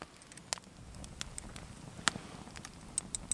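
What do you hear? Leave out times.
Wood fire crackling in a twig stove: sharp, irregular pops and snaps.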